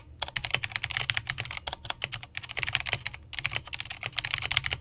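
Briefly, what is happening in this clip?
Fast typing on a custom 60% mechanical keyboard with black linear switches and pudding keycaps.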